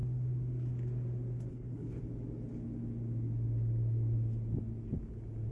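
Concrete mixer truck's diesel engine idling with a steady low drone, with two light knocks near the end.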